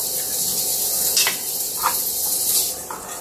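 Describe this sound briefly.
Food sizzling in a frying pan, a steady hiss with a few short knocks of a utensil against the pan.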